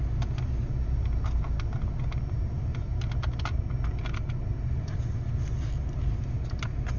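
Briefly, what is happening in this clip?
Plastic cassette tape and its hard case being handled.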